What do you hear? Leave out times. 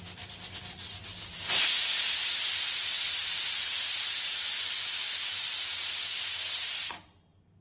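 Pressure cooker venting steam. A soft hiss grows slowly louder.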